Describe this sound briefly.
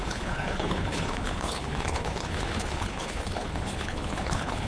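Crowded city street: many footsteps clicking on the pavement, scattered through the whole stretch, over a steady low hum and faint crowd murmur.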